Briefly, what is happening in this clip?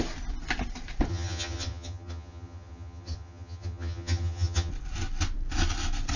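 A blade cutting through the packing tape and cardboard of a shipping box, with scraping, clicks and rustling as the box is worked open.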